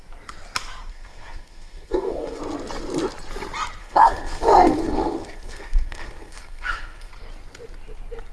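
Boston Terriers vocalizing as they play, with two longer rough outbursts, one about two seconds in and one about four seconds in, and a few short clicks and small sounds around them.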